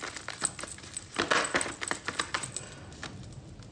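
Tarot cards being shuffled by hand: a quick run of crisp card clicks and snaps, loudest about one and a half seconds in, thinning out after about three seconds.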